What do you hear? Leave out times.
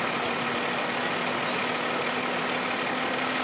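Fire engine's diesel running at a steady, unchanging pitch with a constant hum, driving its pump to supply the charged hose lines.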